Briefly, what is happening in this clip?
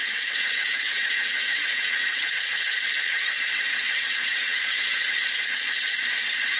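NECA ED-209 figure's built-in sound chip playing a RoboCop movie sound clip through its small speaker, set off by the button on the figure's head.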